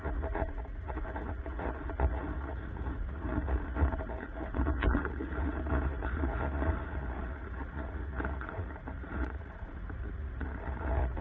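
Quad (ATV) engine running while riding, with heavy wind rumble on the microphone and scattered knocks; one sharp, louder knock comes about five seconds in.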